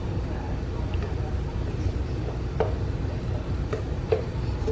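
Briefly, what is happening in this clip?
A few faint taps and scrapes of a spatula against a bowl as a thick cheese sauce is poured into a slow cooker, over a steady low rumble.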